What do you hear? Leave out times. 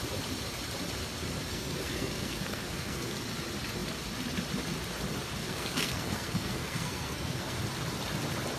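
Water splashing from pool waterfall spouts and a spa churning with jets.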